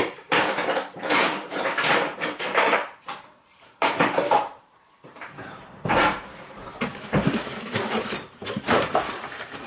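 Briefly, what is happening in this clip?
Hard objects clattering and knocking against each other as they are handled, in irregular spells with brief pauses.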